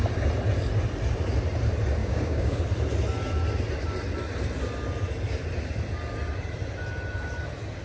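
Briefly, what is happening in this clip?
Double-stack intermodal container train of well cars rolling past: a steady rumble of steel wheels on rail.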